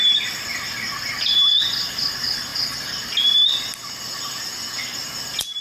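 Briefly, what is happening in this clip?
Insects chirping in the background.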